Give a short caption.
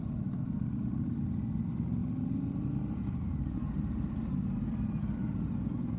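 Triumph motorcycle's parallel-twin engine running under way. The engine note climbs in pitch several times as the bike accelerates, dropping back between.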